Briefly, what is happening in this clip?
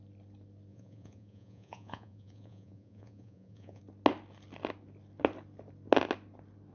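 Close-miked eating with the mouth closed.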